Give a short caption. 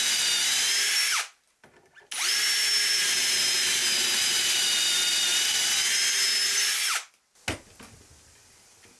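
Electric drill boring dowel holes into wooden table rails through a doweling jig.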